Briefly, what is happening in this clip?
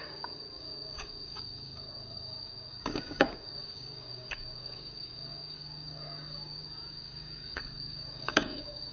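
Rusty metal parts of a vintage hand-cranked coffee grinder clicking and knocking as it is handled and taken apart, over a steady high-pitched tone.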